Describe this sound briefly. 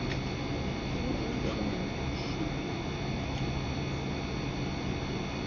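A steady rushing noise with a low hum and several faint high whines held under it, unchanging throughout.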